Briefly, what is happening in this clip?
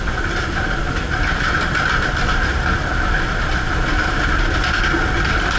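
Flock of domestic pigeons in a loft at feeding time: wings flapping as birds fly up and land at the trough feeders, with scattered sharp taps and clatter over a steady hum.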